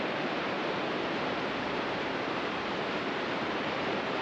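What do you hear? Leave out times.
Ocean surf washing on a beach: a steady, even rush of water with no single wave standing out.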